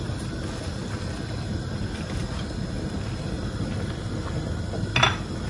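Corned beef and vegetable stew in tomato sauce simmering in a frying pan, a steady hiss of bubbling sauce, with a single short knock about five seconds in.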